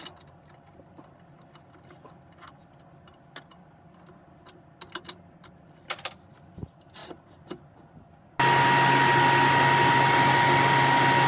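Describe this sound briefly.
Metal tools clattering and clicking as they are handled in a wooden drawer and fitted to a lathe chuck.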